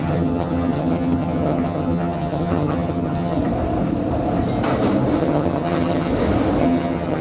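SEPTA M-4 Market-Frankford Line rapid-transit car running along elevated track, heard from inside the car. A steady rumble of wheels on rail with a constant motor hum underneath.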